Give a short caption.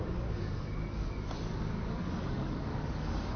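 City street traffic heard from a moving bicycle, with a steady low rumble of wind on the microphone.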